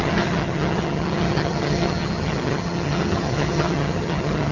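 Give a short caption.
An R42 New York City subway train running on elevated track beside the platform.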